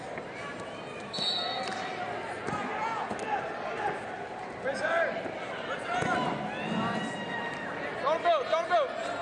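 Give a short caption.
Several voices of coaches and spectators shouting over one another in a large, echoing arena during a wrestling bout, with a few short, high squeaks of wrestling shoes on the mat.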